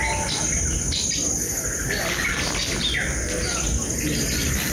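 Woodland ambience: scattered short bird chirps over a steady, high-pitched insect drone.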